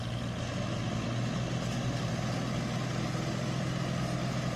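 Massey Ferguson 240 tractors' three-cylinder diesel engines running hard under load, a loud steady rumble that climbs at the start and then holds even.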